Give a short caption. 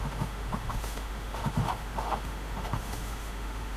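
Artline marker writing on lined paper: a run of short pen strokes at an uneven pace, over a faint steady hum.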